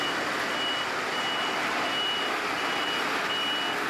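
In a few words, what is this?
reversing alarm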